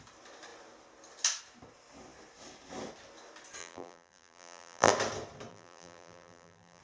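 Glass mineral wool insulation being handled and tucked between floor joists, with a few light knocks. About five seconds in comes a loud clatter as a utility knife is put down on a wooden floorboard.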